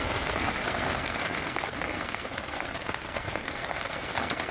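Steady rain falling on the fabric of a tent, heard from inside.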